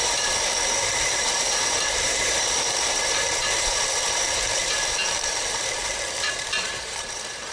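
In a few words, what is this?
spinning wheel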